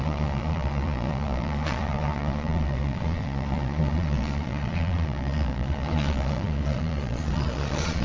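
Steady rumble inside an NJ Transit MultiLevel passenger coach running at speed, heard from the middle level, with a few sharp clicks scattered through it.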